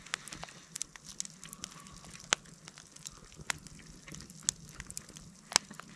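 Small wood fire crackling in the top of a slotted log: sparse, irregular sharp snaps and pops over a faint hiss.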